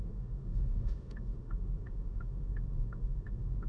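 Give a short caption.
Hyundai i30 Fastback N-Line's 1.4 T-GDi turbo four-cylinder engine and tyre rumble heard from inside the cabin.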